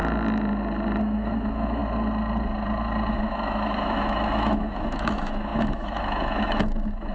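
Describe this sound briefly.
50cc four-stroke motorized bicycle engine running as the bike rides over rough grass, with rushing noise and several knocks from the bumpy ground.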